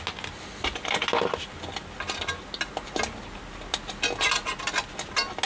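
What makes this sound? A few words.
metal parts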